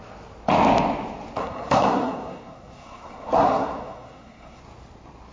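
Three heavy thuds over about three seconds as aikido ukes take breakfalls, bodies and slapping arms hitting the foam mats, each echoing briefly around the hall.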